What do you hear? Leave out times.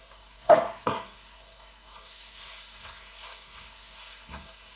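Chopped garlic frying in a nonstick pan with a faint, steady sizzle while it is stirred and scraped with a silicone spatula, with small ticks throughout. A few sharp utensil knocks stand out.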